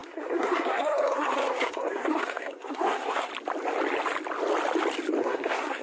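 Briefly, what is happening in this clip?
Small waves lapping at the shoreline.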